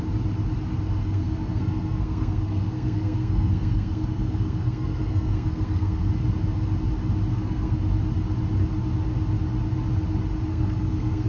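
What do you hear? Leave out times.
Cabin noise inside a Boeing 757 on the ground with its jet engines at idle: a steady low rumble with a constant hum over it.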